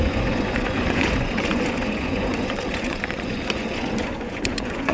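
Mountain bike rolling along a dirt forest trail: wind buffeting the microphone and tyres rumbling over the ground, with scattered clicks and rattles from the bike and loose gravel, more of them in the last couple of seconds.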